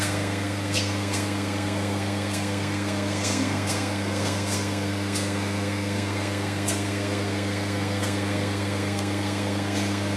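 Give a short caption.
Vacuum RF roller body-contouring machine running, its vacuum pump giving a loud, steady electric hum, with scattered faint clicks as the roller handpiece is worked over the skin.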